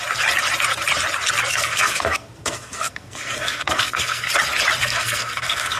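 A utensil stirring a chickpea-flour and water paste in a stainless steel mixing bowl: continuous scraping with small clicks against the metal, pausing briefly a couple of times.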